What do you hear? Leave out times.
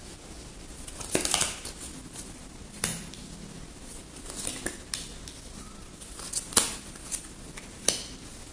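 Lenormand cards being drawn off the deck and laid one by one onto a cloth-covered table.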